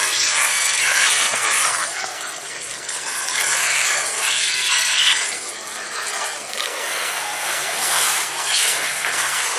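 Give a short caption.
Garden hose spray nozzle hissing as water sprays onto clothes and skin, rinsing off a mess.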